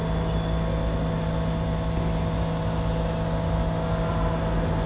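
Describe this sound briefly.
A steady, machine-like hum with a few held tones over a low rumble and faint hiss.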